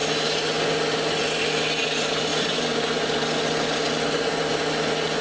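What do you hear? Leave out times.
Power-driven rotary cutter cutting into a silver maple blank on a wood lathe: a steady motor hum under a rasping scrape of wood.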